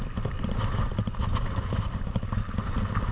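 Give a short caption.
Wind rumbling on the microphone during a fast downhill ride on a rough trail, with frequent clicks and clattering from the ride over rocks.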